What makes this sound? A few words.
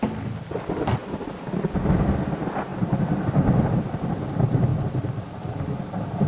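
thunderstorm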